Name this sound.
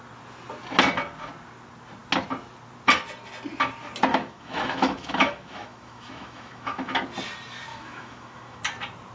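metal clanking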